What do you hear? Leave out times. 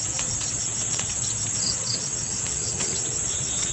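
Insects trilling in a steady, high-pitched, continuous chorus.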